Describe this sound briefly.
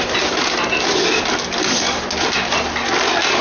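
Brown paper wrapping crinkling and rustling in quick, irregular crackles as a bundle is wrapped and tied with string.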